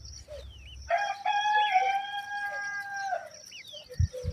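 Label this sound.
rooster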